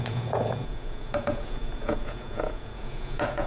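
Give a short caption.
Kitchen handling sounds: a series of short knocks and clinks of metal and plastic containers against a blender jar as ingredients are tipped into it, over a low steady hum.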